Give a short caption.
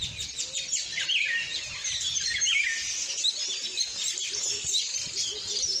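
Many birds chirping and calling at once: a dense chorus of short, high notes, with a few brief low rumbles.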